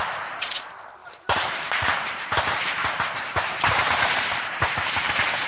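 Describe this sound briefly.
Gunfire during a jungle firefight: many sharp shots cracking in a dense, irregular rattle.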